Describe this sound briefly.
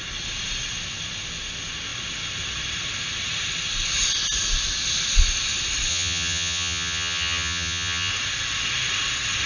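Gravity-feed paint spray gun hissing steadily as compressed air atomises primer, swelling and easing slightly as it sweeps.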